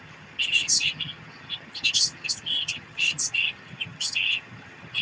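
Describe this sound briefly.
Garbled, whisper-like speech over a video call: only the hissy high end of a voice comes through, in quick bursts at the pace of talking, while the body of the voice is missing, as when a call breaks up on a poor internet connection. A faint low hum runs underneath.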